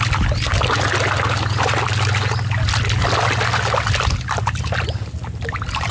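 Muddy water sloshing and splashing in a metal basin as a hand scrubs a plastic toy airplane under the surface, in an irregular stream of splashes.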